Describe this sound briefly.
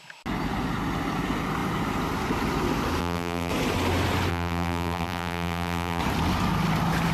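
Suzuki Vitara 4x4 wading through a shallow river ford, its engine running under the rush and splash of water around the wheels.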